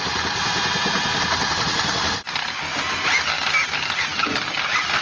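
Cordless drill spinning a drum-type sink snake, its steel cable running and rattling as it is fed into a clogged kitchen drain line. It stops briefly about two and a half seconds in, as the trigger is let off, then runs again.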